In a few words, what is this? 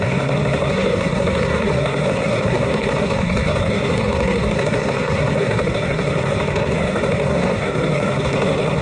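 moped engine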